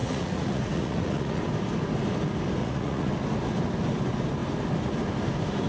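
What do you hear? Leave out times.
Steady low rumble of road and wind noise inside a car's cabin while driving at highway speed.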